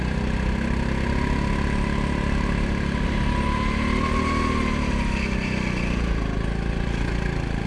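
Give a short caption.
Go-kart engine running hard during a lap, its pitch rising and falling repeatedly as the driver accelerates down the straights and lifts off for the corners.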